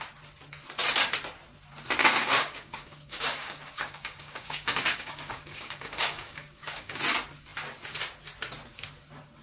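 Stiff wrapping paper rustling and crinkling as the sheets are handled and pressed into place, in irregular bursts about once a second, the loudest in the first few seconds.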